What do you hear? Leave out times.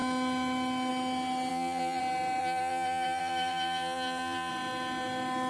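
Spindle of a homemade CNC router table running with a steady, even whine while milling out parts from a sheet of HDPE plastic.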